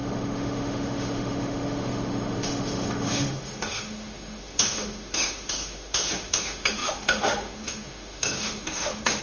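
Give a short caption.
A metal spoon stirring and scraping a thick dry-fish and bamboo-shoot curry in a metal kadhai, with a faint sizzle as the last of the water cooks off.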